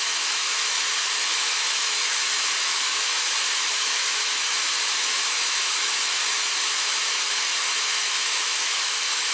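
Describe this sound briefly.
Central Machinery portable electric pipe threader running in reverse, backing its die off a freshly cut pipe thread.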